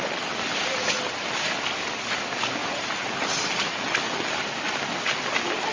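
Heavy rain and overflowing floodwater: a steady rushing hiss with scattered splashes and drops.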